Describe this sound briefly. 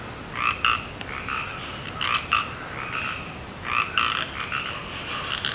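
Chorus of many frogs croaking, short calls overlapping and repeating without pause.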